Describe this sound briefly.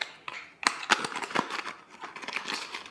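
Manual staple gun being handled and loaded with staples.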